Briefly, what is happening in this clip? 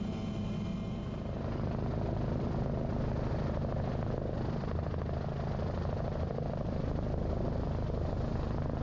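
Bell 429 twin-turbine helicopter in flight.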